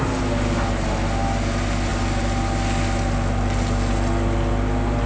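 Hitachi long-reach excavator's diesel engine running steadily, working the hydraulics as the long arm lifts the bucket up out of the river water.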